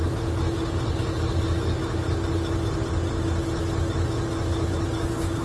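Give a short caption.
An engine idling steadily: a constant low drone with one unchanging hum above it.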